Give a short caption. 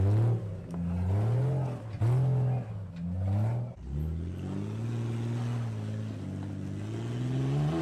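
Off-road 4x4's engine revving again and again.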